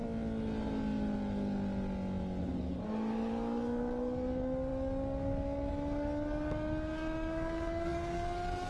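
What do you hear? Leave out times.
Honda CB650R's inline four-cylinder engine pulling the bike along, its pitch rising and falling with the throttle.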